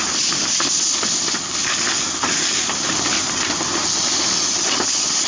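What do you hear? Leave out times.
Fire hose nozzle spraying a hard stream of water into burning wreckage: a loud, steady hiss of water and steam.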